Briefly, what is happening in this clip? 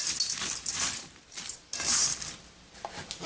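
Chopped napa cabbage being salted and tossed by hand in a stainless steel bowl: irregular crisp crackling and rustling of the leaves, in bouts.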